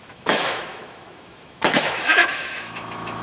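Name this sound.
jigsaw and stapler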